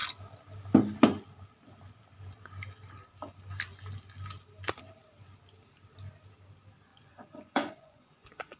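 Water poured into a simmering non-stick wok of stir-fry, then a spatula stirring and knocking against the pan. The sharpest knocks come a little over half a second in, with scattered clicks later.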